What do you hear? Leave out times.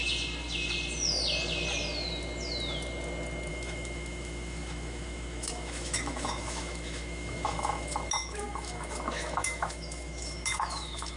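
Metal fork clinking and scraping against a ceramic bowl while mixing flaked tuna.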